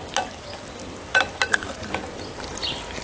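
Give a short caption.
Hands rubbing a thick sour-cream-and-mustard marinade into a raw pig's head.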